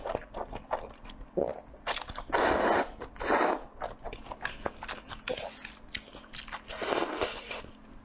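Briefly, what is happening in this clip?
Close-miked slurping of noodles.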